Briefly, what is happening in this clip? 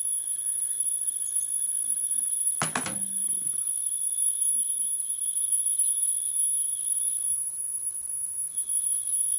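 Cassette deck playing a 10 kHz test tone from an alignment tape: a steady, much higher-pitched whine whose loudness flickers as the playback head's azimuth screw is turned.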